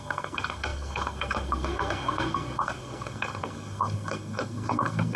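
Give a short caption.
A plastic spoon stirring a thick pink glue-based slime mixture in a plastic container: a quick, irregular string of soft clicks and ticks.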